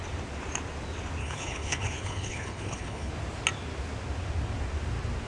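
A few sharp, scattered clicks and ticks as the head of a Duracell Durabeam Ultra flashlight is unscrewed from its metal body and screwed back on, over a low steady rumble.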